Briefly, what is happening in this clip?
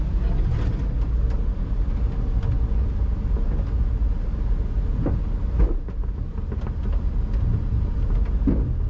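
Daihatsu Japanese mini pickup driving slowly over a rough, wet trail, heard from inside the cab: a steady engine and road rumble with a few short knocks and rattles.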